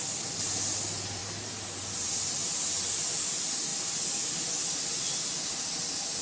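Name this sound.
spray gun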